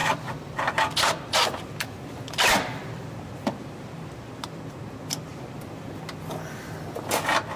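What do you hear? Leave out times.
Cordless drill working a hole in the steel vehicle frame. The bit grabs and chatters in the metal, giving irregular sharp metallic clicks and clatter.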